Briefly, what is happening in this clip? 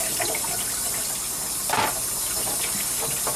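Kitchen tap running steadily into a sink. Occasional short, light clinks and knocks come from things being handled in the sink.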